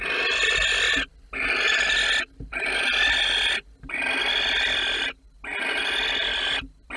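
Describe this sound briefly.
Barn owls hissing.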